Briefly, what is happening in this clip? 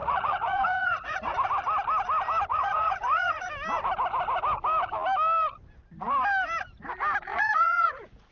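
Goose calls blown in rapid runs of short honks and clucks, at times two callers overlapping, calling to flocks of Canada geese.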